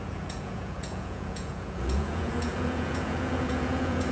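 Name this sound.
diesel engine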